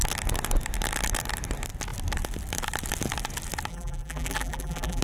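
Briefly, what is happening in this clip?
Motor vehicle on the move along the road, a loud rushing noise full of rapid crackle.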